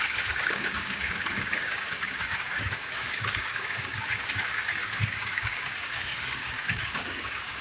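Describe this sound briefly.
Model trains running faintly on the layout track: a soft rolling whir with light scattered clicks from the wheels on the rails.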